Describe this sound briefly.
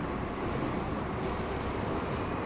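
Onboard sound of an MTR Metro-Cammell Urban Line EMU motor car running between stations.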